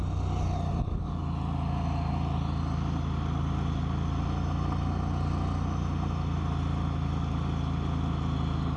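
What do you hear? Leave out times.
Mudbuddy Sport V 44 hp surface-drive mud motor running steadily at speed under a boat.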